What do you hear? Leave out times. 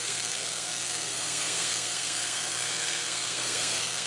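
TIG welding arc on an aluminum frame.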